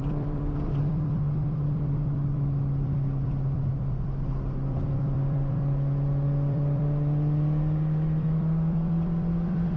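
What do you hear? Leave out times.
1989 Toyota Celica GT-S four-cylinder engine under way, heard from inside the cabin over road and tyre noise.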